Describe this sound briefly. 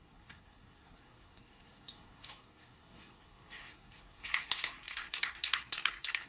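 Aerosol spray paint can being shaken.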